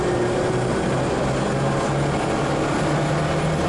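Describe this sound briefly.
Scania L94UB city bus heard from inside the passenger cabin while under way: its diesel engine runs steadily, with drivetrain whines rising in pitch as the bus gathers speed.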